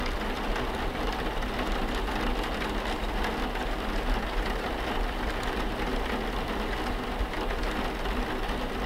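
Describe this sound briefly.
Steady rain falling on a window pane, an even hiss of drops, with a constant low hum underneath.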